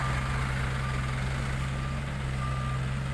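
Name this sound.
reversing alarm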